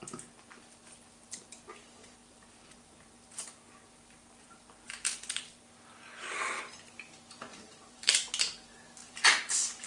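Boiled crayfish shells being cracked and peeled by hand: scattered small clicks and cracks, a short breathy rush of noise a little past halfway, and a few louder cracks near the end.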